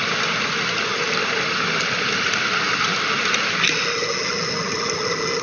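River water flowing steadily, an even rushing.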